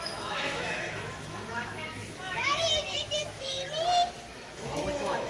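Children's and adults' voices talking and calling in a large, echoing hall, with two high-pitched children's shouts about halfway through.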